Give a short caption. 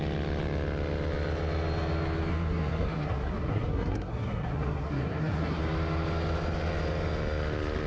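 Yamaha NMAX 155 scooter's single-cylinder engine, fitted with a CRP bolt-on aftermarket exhaust, running hard at full throttle as the scooter accelerates on a speed run. Wind noise on the microphone runs underneath.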